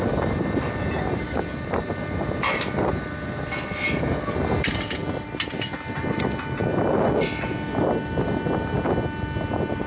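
Truck-mounted hydraulic well-service crane running steadily, its engine and hydraulics hoisting a long steel well pipe, with a few sharp clanks.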